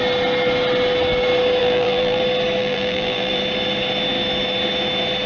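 Eureka AirSpeed All Floors vacuum running steadily with a high whine, its stair and upholstery tool sucking Cheerio crumbs off a microfiber ottoman.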